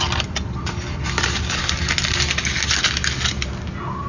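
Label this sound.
aluminum foil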